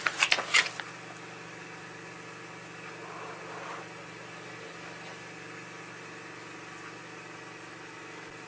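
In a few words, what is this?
magazine page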